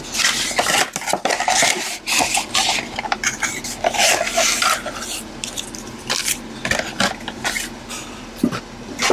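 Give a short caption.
Hands tearing open a cardboard trading-card mega box and pulling out its packs.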